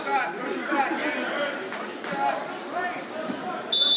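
Overlapping voices of spectators talking and calling out in a gymnasium during a wrestling bout, with no single clear speaker.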